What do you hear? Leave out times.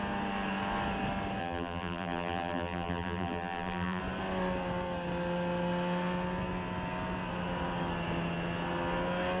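Snowmobile engine running steadily under throttle, heard from on board.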